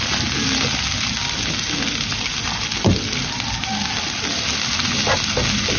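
Minced garlic and red onion sizzling steadily in hot oil in a nonstick frying pan, stirred with a wooden spatula. A single sharp knock comes about two and a half seconds in.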